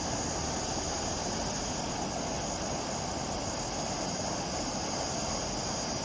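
Water pouring steadily over a concrete canal weir, with a high, steady insect chorus of crickets or cicadas over it.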